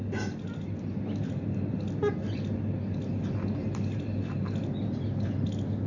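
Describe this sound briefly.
Ringneck parakeet giving a few short, sharp calls spread through.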